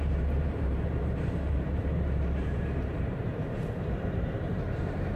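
Steady low rumble inside a car's cabin as it sits in stopped traffic, mostly the idling engine and cabin hum, easing a little just past halfway.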